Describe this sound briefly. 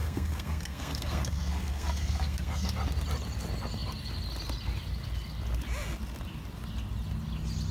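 Saddled horse standing on dirt and shifting its hooves, giving a few scattered clicks and thuds over a low steady rumble.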